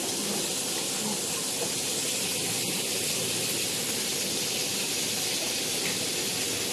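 Pedicure spa tub's whirlpool jets churning the foot-bath water, a steady rushing hiss.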